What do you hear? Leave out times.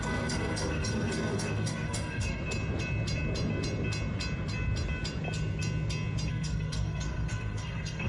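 Freight train tank cars rolling past a railroad grade crossing, steel wheels rumbling and clacking on the rails.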